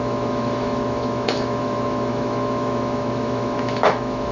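Steady electrical hum made of several fixed tones. A faint click comes about a second in, and a sharper, louder click about three and a half seconds in.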